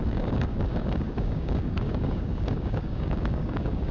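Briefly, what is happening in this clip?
Wind buffeting a bike-mounted camera's microphone at racing speed: a loud, steady low roar, broken by scattered sharp ticks.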